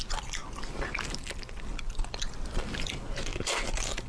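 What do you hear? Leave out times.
Close-miked eating of crayfish: shells crackling and cracking as they are pulled apart and peeled by hand, mixed with biting and chewing, in a dense run of irregular crunches and clicks.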